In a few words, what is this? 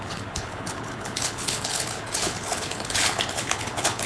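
card pack wrapper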